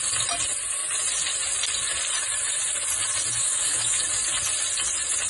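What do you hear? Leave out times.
Steak frying in butter in a stainless steel pan, a steady sizzle.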